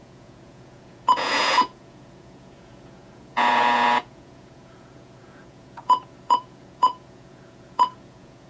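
Icom IC-R7100 receiver's keypad beeps: one beep about a second in with a short burst of static from the receiver's speaker, a second short burst of radio noise around four seconds, then five short beeps of one pitch as a frequency is keyed in.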